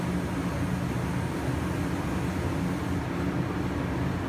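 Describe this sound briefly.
Alfa Laval FOPX 613 fuel oil separator running with its bowl removed, the vertical spindle spinning: a loud steady mechanical hum and rush.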